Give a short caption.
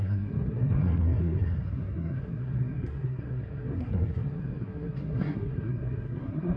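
Interior running noise of an Alstom Citadis tram: a steady low rumble of wheels and traction with a faint whine and scattered clicks and rattles.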